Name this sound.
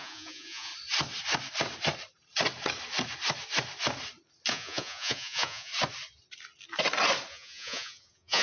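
shovel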